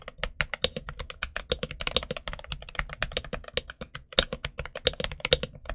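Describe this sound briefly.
Continuous fast typing on an FL-Esports CMK98 mechanical keyboard fitted with linear Kailh Box Red switches and SA-profile double-shot PBT keycaps: a dense stream of keystrokes.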